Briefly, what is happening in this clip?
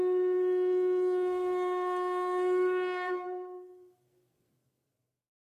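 One long, steady note blown on a horn.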